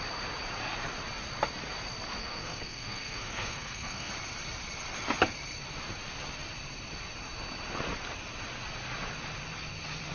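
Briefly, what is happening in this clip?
Steady high-pitched drone of night insects with a thin whine beneath it over a broad hiss. A few light clicks and rustles come from someone settling into a sleeping bag.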